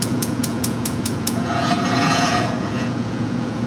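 Gas range's spark igniter clicking rapidly, about seven clicks in a second and a half, then a rush of gas as the burner lights, lasting about a second.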